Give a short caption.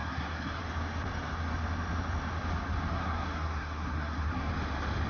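Motorcycle engine running steadily at road speed under a rush of wind noise.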